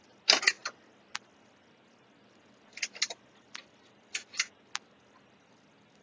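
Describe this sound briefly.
Front-panel knobs and push-button switches of a 1988 Soviet C1-118 oscilloscope being worked by hand: about a dozen short, sharp clicks at irregular spacing, some in quick pairs, after a soft rustle.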